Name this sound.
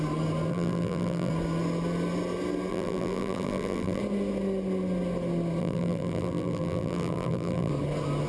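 car engine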